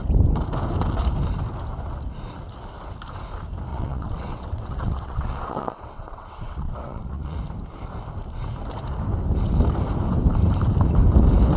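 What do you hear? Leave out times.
Mountain bike ridden fast downhill on dirt trail: wind rush on the camera microphone and tyre noise, with the chain and frame clattering over bumps.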